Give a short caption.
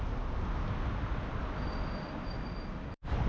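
Steady rush of road and wind noise from a car being driven slowly along a town street.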